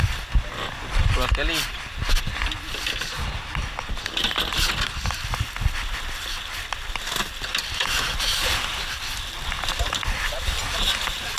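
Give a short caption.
Knocks and clatter of gear being handled on an aluminium boat, with indistinct voices in the background.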